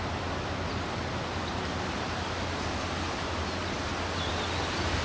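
Steady, even outdoor hiss of woodland ambience, with a few faint high bird chirps, the clearest about four and a half seconds in.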